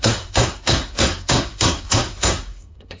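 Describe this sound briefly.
A hammer striking a steel punch to drive the pin out of the multitool's wooden handle: two sharp blows.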